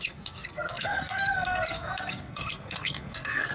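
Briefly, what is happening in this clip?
Metal spoon clinking and scraping against a small bowl as chili sauce is scraped out onto pork ribs in a steel mixing bowl, in a quick run of sharp clicks.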